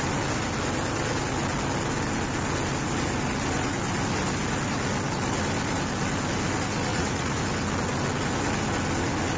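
Diesel train running steadily through a railway tunnel: an even engine drone under a wide rush of wheel and rail noise, with the train coming out of the tunnel near the end.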